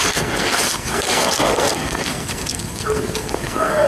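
Footsteps crunching through dry fallen leaves on grass and dirt at a steady walking pace.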